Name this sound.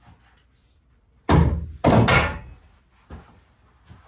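electric motor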